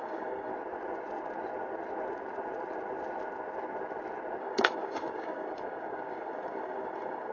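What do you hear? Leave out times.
Microfiber cloth rubbing over the Browning Buck Mark pistol's frame in gloved hands, faint scratching over a steady hum.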